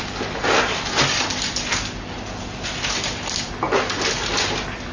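Soft, intermittent rustling of paper packing and a plastic photo sleeve as gifts are handled in a cardboard box.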